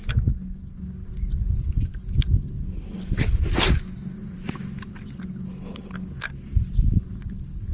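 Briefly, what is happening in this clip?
Insects keep up a steady, high-pitched chorus outdoors, over a low rumble of handling or wind noise. A few short knocks and clicks sound through it.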